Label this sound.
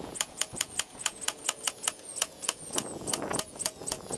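nail gun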